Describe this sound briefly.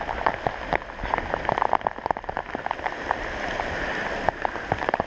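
Heavy rain falling steadily, with a dense, rapid run of close drop hits on the wet tarp just above the camera.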